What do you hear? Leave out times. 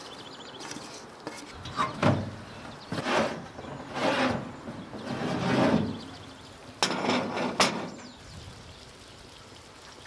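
Cooking handling sounds: a series of scrapes, rubs and knocks.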